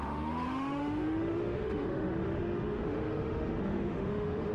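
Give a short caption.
Inline-four sportbike engine pulling hard under acceleration.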